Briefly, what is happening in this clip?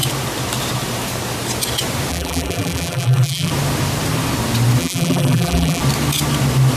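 Trading cards being flipped one at a time off a hand-held stack.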